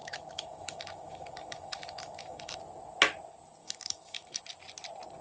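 Light clicks and ticks of small glass nail polish bottles and their plastic caps being handled, capped and twisted open, with one sharper click about two and a half seconds in.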